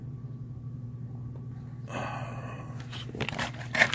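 Low steady background hum, then paper rustling and crinkling from about two seconds in, becoming a run of small irregular crackles near the end as the paper and packing slip are handled.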